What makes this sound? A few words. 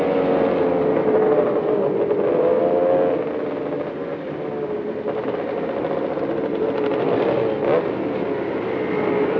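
motorcycle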